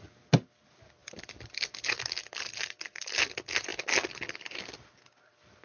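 Foil wrapper of an Upper Deck hockey card pack being torn open and crinkled by hand, a dense crackling lasting about four seconds. A single sharp tap comes shortly before it, less than half a second in.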